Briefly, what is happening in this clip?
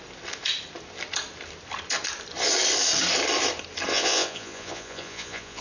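Close-miked eating sounds: shell-on shrimp and raw seafood being handled, dipped in sauce and chewed, giving irregular wet clicks and crackles.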